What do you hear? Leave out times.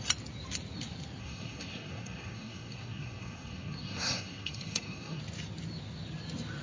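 A 20-day-old kitten chewing and smacking on fish from a plastic bowl: faint, irregular small clicks over a steady low hum.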